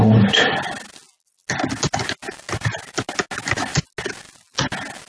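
Typing on a computer keyboard: quick runs of sharp keystroke clicks with short pauses between them, stopping just before the end.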